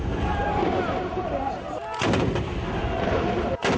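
Towed field howitzers firing: two heavy blasts, about two seconds in and again near the end, with the rumble of a shot fired just before carrying through the opening. Voices can be heard between the shots.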